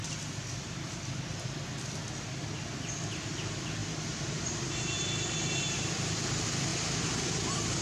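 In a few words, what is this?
vehicle engine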